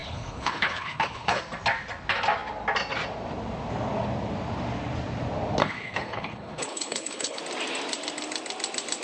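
Irregular metallic knocks and clanks of tools at work on the underside of a vehicle, then, after an abrupt cut about six and a half seconds in, an impact tool hammering in a fast, even rhythm.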